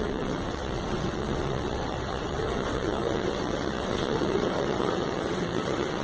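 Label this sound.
running water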